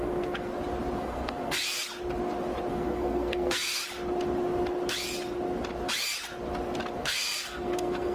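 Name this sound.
miter saw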